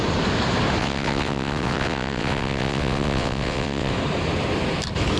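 Ocean surf washing on the shore, with wind buffeting the microphone as a steady noise.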